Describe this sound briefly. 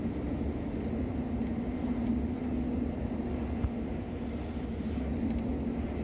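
Passenger train running at speed, heard from inside the carriage: a steady rumble with a low hum.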